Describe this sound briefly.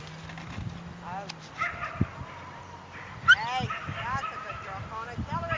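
Puppies yipping and barking as they play.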